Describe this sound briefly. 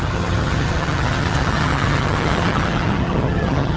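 A motor vehicle passing close by.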